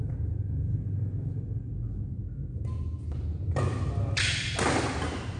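Badminton rally: rackets striking the shuttlecock, with sharp hits starting a little before four seconds in and the loudest about four and a half seconds in, over a steady low hum.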